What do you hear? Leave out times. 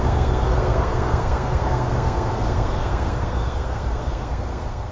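Outdoor street ambience.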